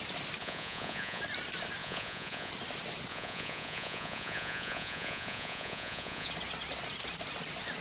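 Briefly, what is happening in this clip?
Bread cubes toasting in a non-stick frying pan: a faint steady sizzle with scattered light crackles, over a thin high whine. A short chirp sounds a few times.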